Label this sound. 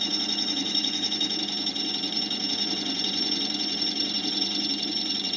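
lathe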